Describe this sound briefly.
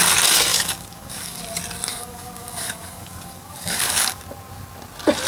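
Dry leaf litter and soil rustling and scraping as a small metal tool digs through them, in three bursts.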